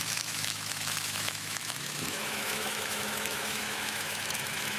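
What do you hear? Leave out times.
Steady hiss of heavy rain, with car engines passing now and then, their pitch sliding up and down.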